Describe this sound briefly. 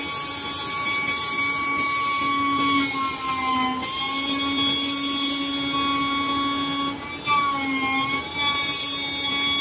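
CNC router spindle milling closed-cell polyethylene foam (Ethafoam) with a small end mill: a steady high motor whine whose pitch dips briefly several times. Over it runs a high hiss that breaks off for short moments.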